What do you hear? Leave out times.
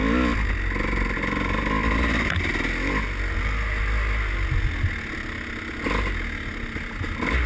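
Dirt bike engine heard from the rider's helmet, revving up and easing off again and again as it is ridden. A few sharp knocks stand out over it.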